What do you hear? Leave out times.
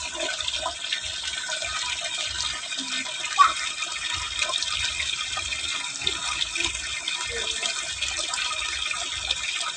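Thin stream of water running from a small PVC pipe outlet and splashing over hands being rinsed.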